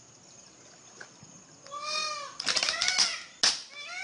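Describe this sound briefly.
Turtle shell cracking in an alligator's jaws.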